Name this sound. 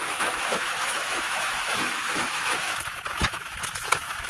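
rain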